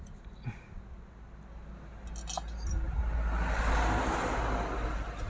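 Light metallic clinks of small chainsaw parts and screws being handled. About two and a half seconds in, a low rumbling rush swells up and then fades near the end.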